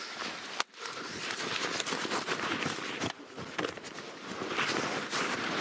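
Dense crackling rustle of dry leaves, twigs and clothing scraping close against the microphone, with a sharp knock about half a second in.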